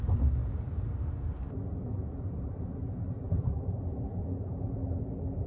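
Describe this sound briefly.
Steady low rumble of road and engine noise inside a Honda N-WGN kei car cruising at highway speed.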